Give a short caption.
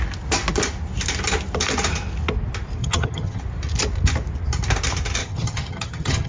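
Ratchet clicking and metal tools clinking as a 1-1/16 deep socket works loose an oil pressure sending unit on an engine with its intake removed. The clicks are irregular and sharp.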